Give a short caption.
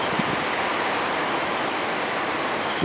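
An insect chirping.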